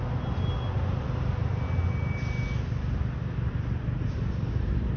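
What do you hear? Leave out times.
Low, steady rumble of a heavy vehicle's engine.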